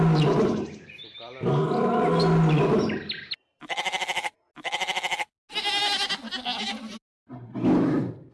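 A run of different animal calls cut one after another. A lion roars twice in long, loud calls. Then a goat bleats several times with a quavering voice, and more short calls follow near the end.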